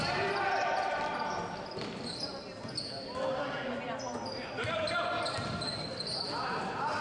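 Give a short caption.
Basketball game sounds echoing in a sports hall: the ball bouncing and sneakers squeaking on the court, with players' and spectators' voices calling out throughout.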